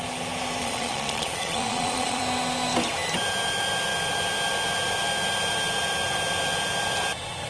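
Creality CR-10 3D printer's stepper motors running an auto-home, driving the bed, extruder carriage and Z axis to their home positions. Two short low hums of about a second each are followed by a steady higher whine of about four seconds, which stops shortly before the end.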